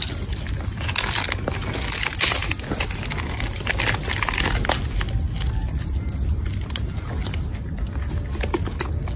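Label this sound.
plastic wrapper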